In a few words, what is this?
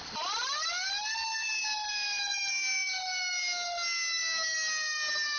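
siren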